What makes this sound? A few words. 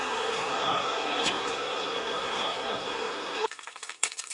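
MIG welder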